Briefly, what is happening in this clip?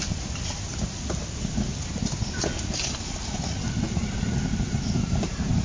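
Freshly lit fire burning in a clay mud stove, an irregular low rumble with a few scattered crackles.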